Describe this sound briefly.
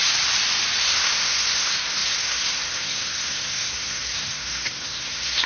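Beef stock hitting a hot mess-kit pan of caramelized onions over a campfire, sizzling with a loud, steady hiss that starts sharply and slowly dies down as the pan deglazes.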